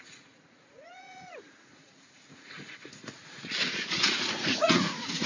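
Snowboard carving through powder close by: a swelling hiss of board edge and sprayed snow, mixed with wind on the microphone, that grows loud past the middle. About a second in, a brief whoop rises and falls.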